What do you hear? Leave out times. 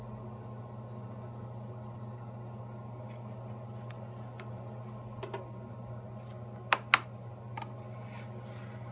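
Steady low hum of an electric potter's wheel, broken by a few sharp knocks and clicks.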